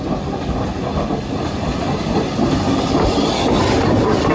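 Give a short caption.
LSWR Urie S15 4-6-0 steam locomotive running light at low speed, its wheels clicking over the rail joints while steam hisses.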